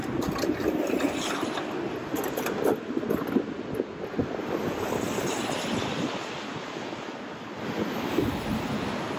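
Street ambience: a rush of passing car traffic mixed with wind on the microphone, swelling through most of the stretch and easing off near the end, with a few faint knocks.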